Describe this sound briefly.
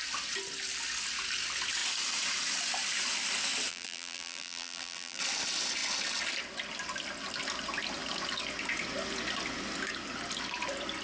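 Toilet cistern refilling through a newly installed fill valve: water hissing and splashing into the tank.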